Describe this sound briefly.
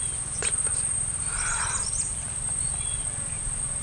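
Steady high-pitched drone of insects over a low wind rumble on the microphone.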